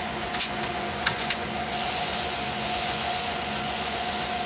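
Tormach PCNC 1100 spindle driving a 3/16 in end mill through aluminium, a steady machining whine over a hum, cutting dry with no coolant running. A few sharp ticks come in the first second and a half.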